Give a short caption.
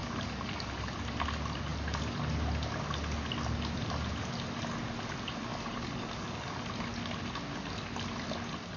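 Steady trickling and pouring water, as from a small garden pond.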